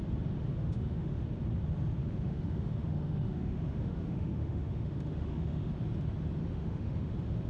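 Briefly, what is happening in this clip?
Steady low rumble of tyres and engine heard inside a car's cabin while cruising at highway speed.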